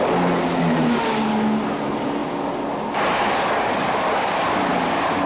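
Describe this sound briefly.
High-speed trains passing close at line speed in separate shots: rushing wheel-on-rail and air noise.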